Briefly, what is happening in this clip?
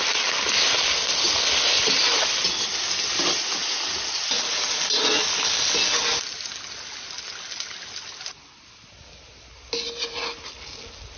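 Cubed potatoes sizzling as they fry in hot oil in a kazan cauldron, stirred with a metal skimmer.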